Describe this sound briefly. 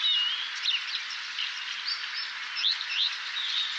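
Dawn chorus: many songbirds singing and chirping over one another, with quick trills and short notes, over a steady hiss.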